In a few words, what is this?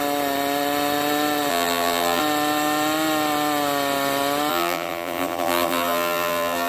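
chainsaw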